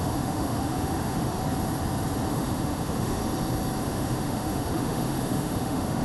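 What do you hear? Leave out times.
Steady running whine and rumble of a parked Bombardier CRJ900 jet airliner.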